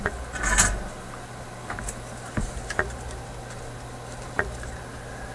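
Handling noise at a metal radio chassis: a knock at the start and a clatter about half a second in, then a few light clicks as a soldering iron and solder are worked at a joint, over a steady low hum.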